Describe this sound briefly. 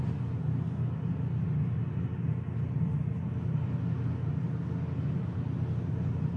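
Steady low mechanical hum.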